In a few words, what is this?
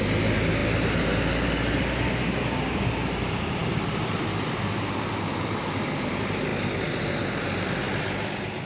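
bus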